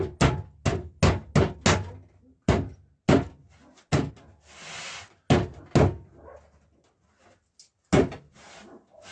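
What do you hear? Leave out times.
Fir-board planter's top rim being knocked into place by hand: a long run of irregular sharp knocks on wood, some in quick clusters.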